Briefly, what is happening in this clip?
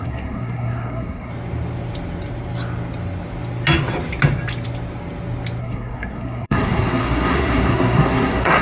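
Wooden spoon scraping and knocking in a pot and clinking on a ceramic bowl as braised mackerel and kimchi is served out, a few scattered knocks over a steady low hum.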